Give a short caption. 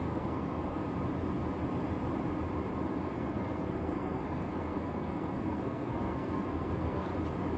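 Steady rushing noise inside the cockpit of a Hawker 850XP business jet in flight: airflow and turbofan engine noise blended together, even throughout.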